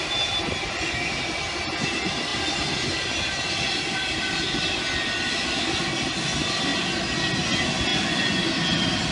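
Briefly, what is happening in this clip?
Norfolk Southern intermodal freight train passing, its locomotives giving way to flatcars loaded with trailers and containers rolling by on the rails with steady, continuous wheel-and-rail noise.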